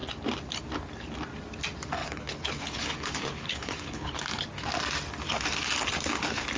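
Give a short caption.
Close-miked eating: biting into and chewing okra and other food.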